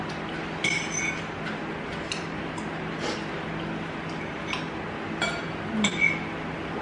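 Cutlery clinking and scraping against bowls during a meal: scattered light clinks, with a few sharper ones about five and a half seconds in.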